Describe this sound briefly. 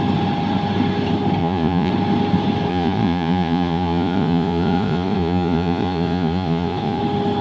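SANY road roller's diesel engine running hard while the machine is stuck in loose gravel.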